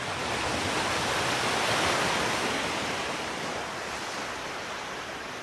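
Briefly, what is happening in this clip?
Steady rushing outdoor noise.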